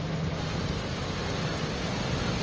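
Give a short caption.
A Maruti Suzuki Swift hatchback driving through deep floodwater, its tyres and body pushing up a steady rush of splashing water.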